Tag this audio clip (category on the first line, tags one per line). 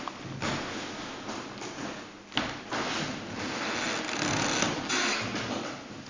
Soundscapes > Indoors
floor
old
squeaky
staircase
wood